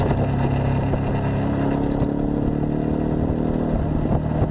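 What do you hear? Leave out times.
Motorcycle engine running under way, heard from on board with wind rush over the microphone.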